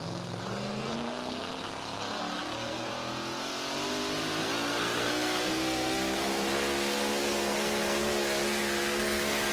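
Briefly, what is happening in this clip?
Super modified four-wheel-drive pulling truck's engine running steadily.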